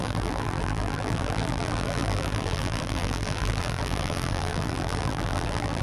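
Pond water rushing steadily through a freshly dug drainage ditch as the pond drains, with a steady low engine hum underneath.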